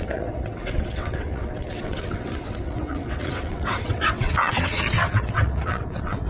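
Shiba Inu dog making soft dog sounds while playing with a ball on gravel, with small crunching clicks from the gravel. Two louder scraping noises come about four and a half and about six and a half seconds in.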